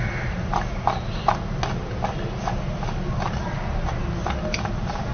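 Raw potato sticks being tossed and mixed by hand in a bowl to coat them with cornflour and salt: faint, irregular soft clicks and taps, about two a second.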